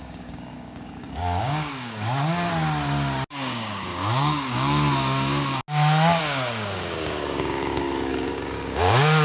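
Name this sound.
chainsaw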